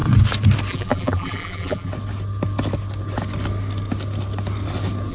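Small river stones being handled and wedged by a gloved hand into a gap in a stone wall: two dull knocks just under half a second in, then scattered small clicks and scrapes of stone on stone and soil.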